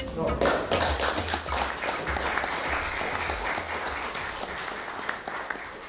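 Audience applauding: many people clapping together, building up quickly and slowly dying away toward the end.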